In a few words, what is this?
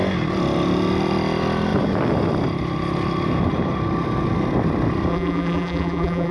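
pit bike engine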